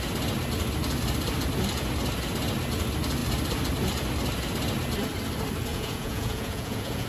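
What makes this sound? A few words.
silk reeling machine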